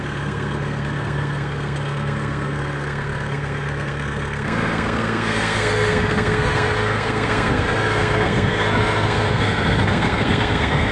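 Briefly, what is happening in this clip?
Kubota DC-70 combine harvester's diesel engine running steadily at idle.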